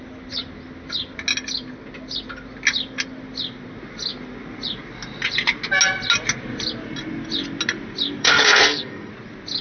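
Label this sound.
bird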